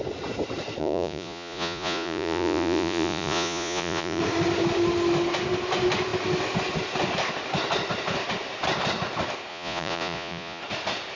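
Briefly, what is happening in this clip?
A JR West 205 series electric commuter train passes close by. Its wheels clatter over the rail joints in a fast run of clicks, with a held tone underneath.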